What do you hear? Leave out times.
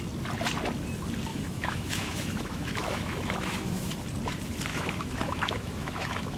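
Water splashing and dripping in short, irregular bursts as a cast net is hauled through shallow muddy pond water and handled, over a steady low background noise.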